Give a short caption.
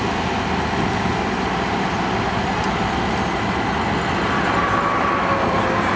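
Heavy-duty wreckers' diesel engines running steadily under load as their booms lift an overturned semi trailer.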